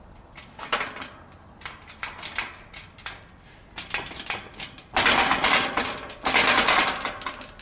Wedding Berlin Zaun Orthstraße
A fence near the Panke.
Berlin, Germany, April 2011